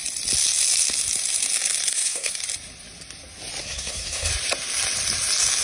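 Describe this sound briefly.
Hot oil and a minced-meat burger patty sizzling in a frying pan over a wood fire.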